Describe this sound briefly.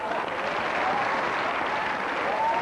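Studio audience applauding and laughing after a joke's punchline, keeping a steady level throughout.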